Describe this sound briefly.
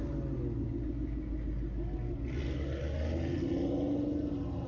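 Several car engines running and revving as cars drive past one after another, their pitch rising and falling as each one goes by.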